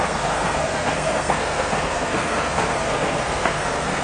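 Steady noise of a large football stadium crowd.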